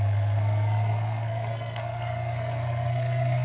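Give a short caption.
Open-wheel formula race car's engine running at moderate, part-throttle speed, heard from on board: a steady low drone that rises and falls in pitch.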